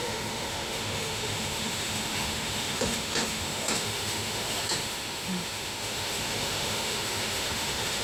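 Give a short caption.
Shrimp, pineapple, green chillies and carrot sizzling in a wok as they are stir-fried.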